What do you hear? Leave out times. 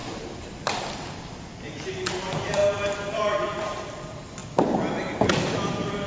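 Softballs being thrown back and forth in a gym: repeated sharp knocks and thuds as balls are caught and hit the wooden floor, ringing in the hall.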